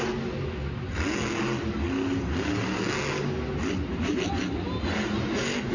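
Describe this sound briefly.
Monster truck's supercharged V8 engine revving hard, its pitch repeatedly rising and falling as the throttle is worked.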